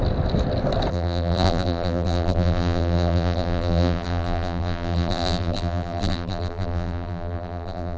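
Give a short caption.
Custom 48-volt electric scooter, a modified Xiaomi M365, riding along a paved path. Tyre rumble and wind on the microphone are the main sound, with scattered knocks over bumps.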